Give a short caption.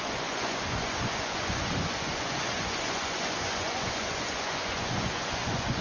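Sea surf breaking on a rocky shore in a steady wash, with wind buffeting the microphone in irregular low gusts.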